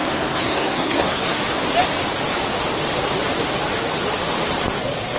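Muddy floodwater rushing in a steady torrent past the broken edge of a washed-out concrete bridge. A single sharp click stands out about four and a half seconds in.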